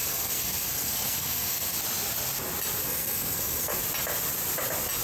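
Food sizzling on a hot steel teppan griddle, with metal spatulas scraping and clacking against the griddle about six times in the second half.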